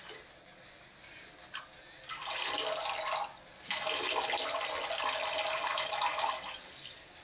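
A man urinating into a toilet bowl: a short splashing stream about two seconds in, a brief pause, then a longer stream lasting nearly three seconds.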